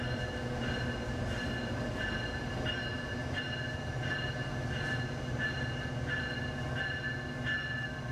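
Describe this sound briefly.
Amtrak locomotives running at the station tracks: a steady low hum with a thin, steady high whine over it, unchanging throughout.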